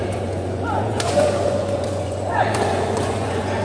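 Badminton rally: sharp racket hits on the shuttlecock, the loudest about one and a half seconds in and again about two and a half seconds in, with short shoe squeaks on the court floor, over a steady low hum and background chatter.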